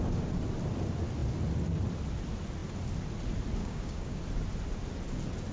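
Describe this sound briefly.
Rolling thunder over steady rain.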